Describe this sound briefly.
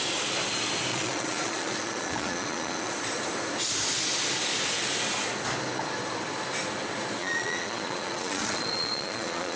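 Shrink-wrapping machine running: a steady loud rattling din from its conveyor and shrink tunnel.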